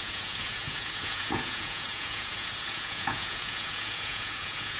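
Onions, green chillies and tomatoes sizzling in hot mustard oil in a metal frying pan, a steady hiss. A spoon knocks against the pan three times, the last knock, near the end, the loudest.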